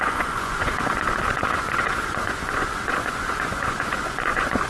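Bicycle riding noise: many irregular light clicks and rattles from the moving bike over a steady rushing noise.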